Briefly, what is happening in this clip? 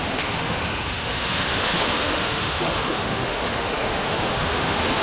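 Steady beach ambience: an even hiss of distant surf and breeze, with no distinct events.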